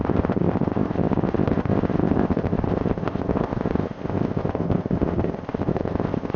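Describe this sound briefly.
Motorcycle cruising at road speed: a steady rumble of engine and wind rush, with dense crackling from wind buffeting the microphone.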